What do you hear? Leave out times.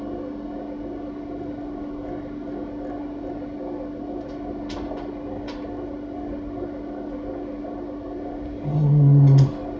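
Bread machine humming steadily in the background, one low even tone.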